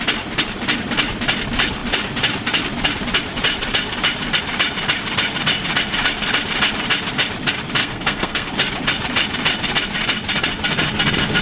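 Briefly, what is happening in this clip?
Rail bike's steel wheels rolling along railroad track.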